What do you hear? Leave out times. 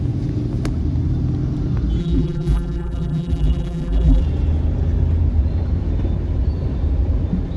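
Steady low rumble of a car driving through floodwater, heard from inside the cabin.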